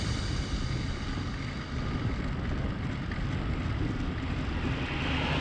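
Wind rumbling on the microphone of a camera riding along on a bicycle, an uneven low noise, with a rushing hiss swelling near the end.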